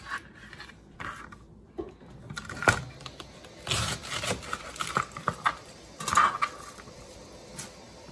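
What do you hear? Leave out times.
Kitchen knife slicing through a head of cabbage onto a cutting board.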